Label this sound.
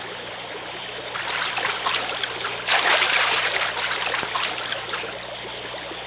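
stream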